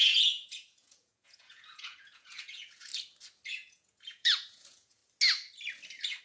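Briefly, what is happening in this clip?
Budgies chirping and squawking in short calls, on and off.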